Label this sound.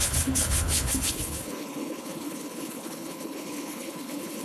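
wire brush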